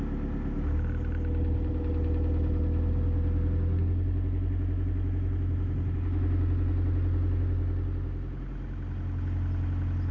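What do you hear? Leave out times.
A narrowboat's engine running steadily while cruising.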